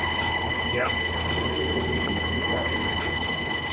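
Wood pellet furnace rig running: a steady low machine hum with a thin, steady high-pitched whine over it, and a single sharp click a little past the middle.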